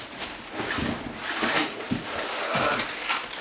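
Irregular rustling and crinkling of a plastic bag and cardboard as things are pulled out of a cardboard box.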